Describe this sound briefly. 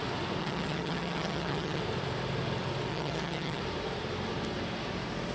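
Steady engine drone with low, even humming tones under a constant rushing noise, unchanging throughout.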